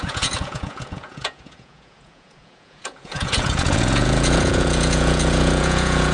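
Portable gasoline generator pull-started on choke from cold. The first pull turns the engine over without catching. On a second pull about three and a half seconds in it catches and settles into a steady run.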